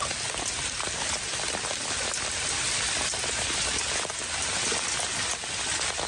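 Steady rain falling, with many sharp drop taps close to the microphone; a low thump near the end.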